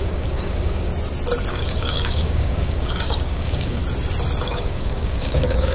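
Fuel trickling and dripping from a metal jerrycan's spout into a small clear plastic fuel container on a generator, faint, over a steady low hum.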